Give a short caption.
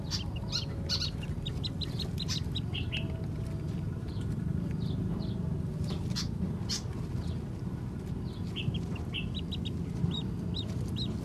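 Ducklings peeping: runs of short, high chirps coming in several bouts, over a low steady hum.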